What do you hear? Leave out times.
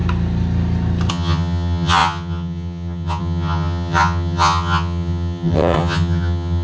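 Sharp plastic clicks and snaps as the knockout tabs in the back of a blue PVC old-work electrical box are pushed in by hand: a handful of separate clicks.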